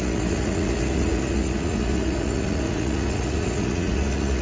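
Truck engine running steadily with a heavy low rumble, heard from inside the cab.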